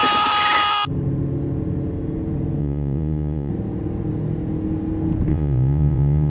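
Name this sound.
car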